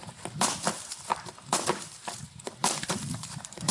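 A skipping rope slapping the ground with a sharp crack about once a second, four times, with fainter ticks between the slaps.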